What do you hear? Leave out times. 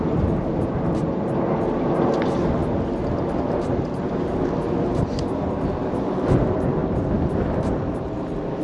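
Steady wind noise rushing over the microphone, with a faint low drone underneath.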